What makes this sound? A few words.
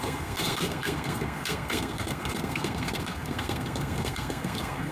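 wok and spatula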